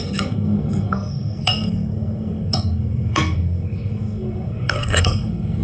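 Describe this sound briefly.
A metal spoon clinking against a glass mixing bowl and a steel pancake ring mold in a frying pan while thick batter is spooned out.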